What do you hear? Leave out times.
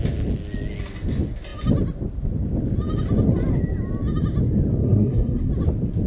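A goat bleating several times in short, quavering calls, over a heavy low rumbling noise on the microphone.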